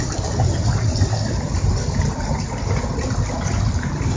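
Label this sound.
fountain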